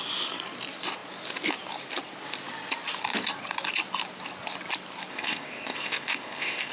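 Close-miked biting and chewing of sauce-glazed Korean spicy fried chicken: a bite at the start, then chewing with many sharp crunches and wet mouth clicks, thickest about two and a half to four seconds in.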